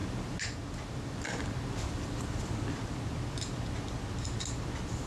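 Light clicks and taps from handling a brass lens helicoid and a wooden applicator stick while greasing the focusing thread: two sharper clicks under half a second in and about a second later, then a few fainter ticks, over faint room hiss.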